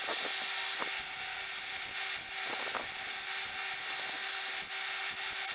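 Belt grinder running steadily with a hiss and a low motor hum, as a small forged steel cross is held against the abrasive belt to grind and clean it up.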